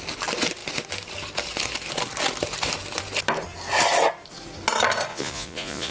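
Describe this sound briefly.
Plastic cling film pulled off its roll and spread over a countertop: crinkling and rustling, with light knocks of the roll and hands against the counter.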